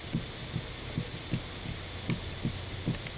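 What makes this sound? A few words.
computer mouse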